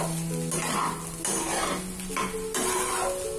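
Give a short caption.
Quinoa fried rice being stirred in a hot pan, a utensil scraping the pan in about a dozen irregular strokes over a light sizzle of frying.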